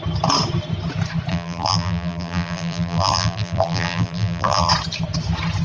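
Wet gram-flour batter with sliced onion and potato squelching as a hand squeezes and mixes it in a steel bowl, a short squish about every second and a half.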